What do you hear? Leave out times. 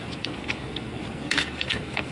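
Scattered drops ticking sharply on a car.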